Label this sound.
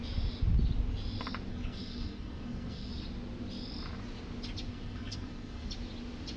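bird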